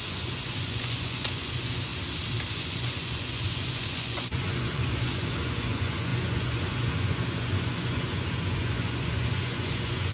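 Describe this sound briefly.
Sliced meat and carrots sizzling as they are stir-fried, with a spatula stirring and scraping the pans and a steady low hum underneath.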